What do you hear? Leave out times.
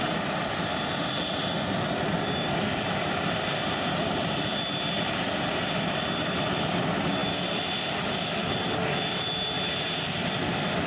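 North American F-86 Sabre's jet engine idling steadily on the ramp with a high whine over its rushing noise, in its cool-down run before shutdown.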